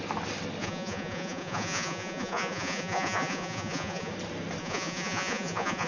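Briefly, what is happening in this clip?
Hands squishing and rubbing masala-coated sardines in a plastic tub: soft, wet squelching with scattered light clicks as fingers knock the plastic, over a faint steady hum.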